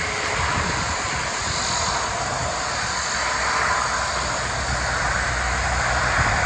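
Steady open-air ambience of farm fields: a low, uneven rumble under an even hiss, with no distinct events.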